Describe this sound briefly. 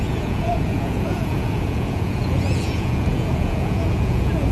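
Steady rushing of a muddy, flood-swollen river, with people talking faintly in the background.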